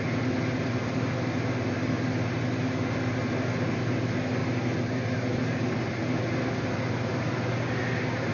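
Steady low machine hum with a faint even hiss.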